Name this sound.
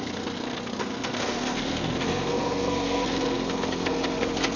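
outboard motor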